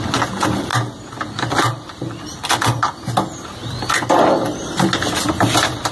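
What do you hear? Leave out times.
Irregular clicks, taps and knocks of metal and plastic as a washing machine's suspension rod and spring are handled and worked loose from the cabinet's plastic socket.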